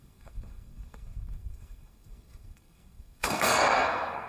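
A single shot from an AK-pattern rifle about three seconds in, a sharp crack followed by a long echo dying away over open ground. Before it there is only a faint low rumble.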